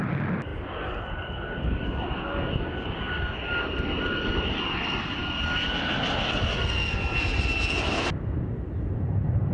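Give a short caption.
F-35C fighter jet's single turbofan engine: a loud rushing roar.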